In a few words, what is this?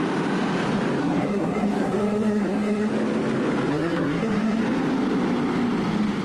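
garbage truck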